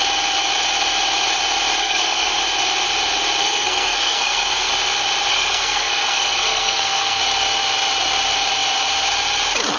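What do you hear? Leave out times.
Radio-controlled buggy running fast on a dirt road, with a rough rumble of motor, tyres and wind.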